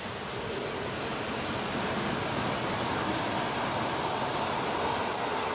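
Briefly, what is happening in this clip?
Long-distance passenger train rolling past behind an EP07 electric locomotive.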